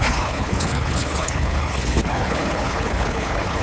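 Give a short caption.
Heavy truck's diesel engine idling in a steady low rumble, with a few short metallic clinks and rattles from snow chains being fitted to the drive-wheel tyre.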